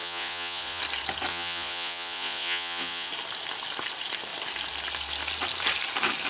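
Burbot pieces sizzling in hot oil in a thick-walled frying pan: a steady hiss with many small crackles. The burner is already switched off, and the heavy pan's stored heat keeps the oil frying.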